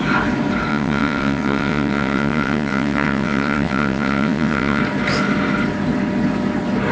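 Steady low hum with a wash of moving water, typical of an aquarium filter pump running. A faint, broken high tone comes and goes over it.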